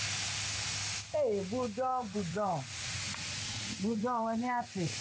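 Whole tilapia deep-frying in hot oil: a loud, dense sizzle for about the first second, then a quieter sizzle under a woman's voice in two short stretches, with a single click in between.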